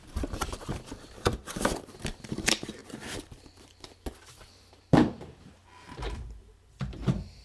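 Plastic trading-card cases and packaging being handled on a table: scattered small clicks, knocks and rustling, with a louder knock about four and a half seconds in.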